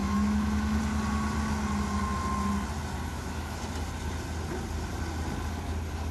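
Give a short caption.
Heavy diesel machinery at work: the TCM 50B wheel loader's engine runs with a steady low drone, its pitch rising and falling as the machine loads, with other heavy diesel engines running alongside.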